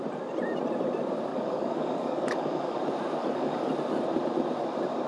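Steady road and tyre noise heard from inside a moving car, with one sharp click about two and a half seconds in.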